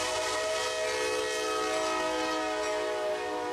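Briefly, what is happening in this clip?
Diesel locomotive's multi-chime air horn sounding as the train approaches: a long blast, a pause filled by the engine's low rumble.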